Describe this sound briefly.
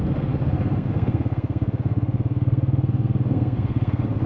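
Motorcycle engine running at a steady speed while riding, its note holding nearly constant.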